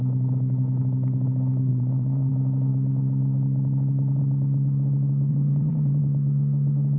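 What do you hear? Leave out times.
Sport bike engine cruising at a steady speed, its pitch holding constant with no shifts or revving.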